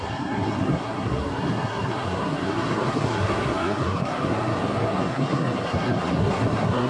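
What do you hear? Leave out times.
Sur-Ron electric dirt bike's motor and drive whining, the pitch rising and falling with road speed, over tyre hiss on a wet road.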